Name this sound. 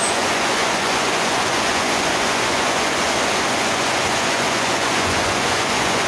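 hiss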